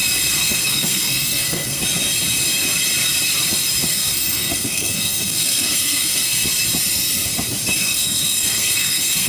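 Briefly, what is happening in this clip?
Wheels of the Harina passenger train's carriages squealing against the rails as they pass: a shrill, very noisy screech of several steady high tones over the rumble of the wheels on the track.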